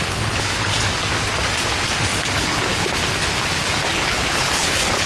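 Steady rain falling on forest foliage, an even hiss with scattered sharp ticks of single drops striking leaves.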